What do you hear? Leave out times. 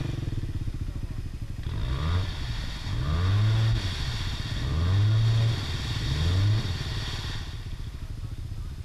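Arctic Cat Wildcat side-by-side's engine revving again and again, rising and falling in short bursts with brief lulls, as it works through deep mud.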